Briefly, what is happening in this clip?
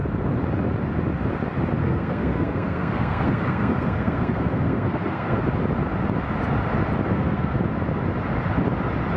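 A Rhine car ferry's engines running with a steady drone as it churns through the water, mixed with wind noise on the microphone.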